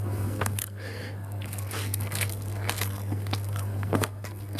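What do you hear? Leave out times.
Close-miked eating of Maggi instant noodles: wet slurping of strands sucked into the mouth, and chewing with many irregular mouth smacks and clicks. A steady low hum runs underneath.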